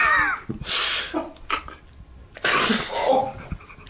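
A person reacting with disgust: a falling groan, then stifled, cough-like bursts of laughter and breath through a hand held over the mouth.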